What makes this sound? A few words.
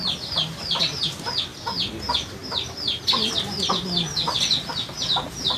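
bird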